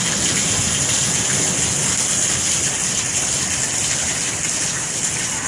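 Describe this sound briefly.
Monsoon thunderstorm: steady rain and wind, with low rumbles of thunder swelling and fading a few times.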